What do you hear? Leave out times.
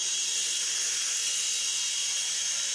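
Small electric motors and tandem rotors of a Syma S026G mini Chinook toy RC helicopter whining steadily in flight, the pitch wavering slightly.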